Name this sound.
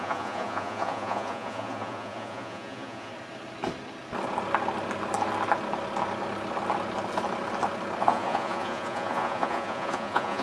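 car engine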